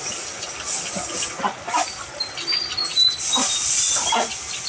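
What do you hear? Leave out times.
Dry straw rustling and crackling as it is lifted and heaped by hand.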